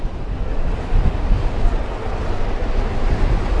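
Wind rushing over the microphone of a camera riding on a moving electric scooter: a steady, loud low rumble with no engine note.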